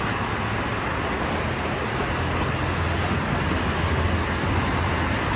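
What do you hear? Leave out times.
Steady traffic on a wide multi-lane road: cars, pickups and motorcycles driving past.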